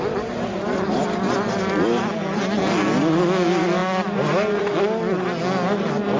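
Several 125cc two-stroke motocross bike engines at racing revs, their pitch rising and falling as the riders roll the throttle on and off, over a steady drone of further bikes.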